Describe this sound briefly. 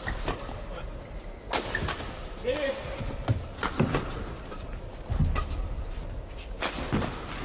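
Badminton rally.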